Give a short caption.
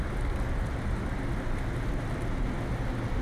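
Steady city background noise dominated by a low rumble of road traffic, with no sudden sounds.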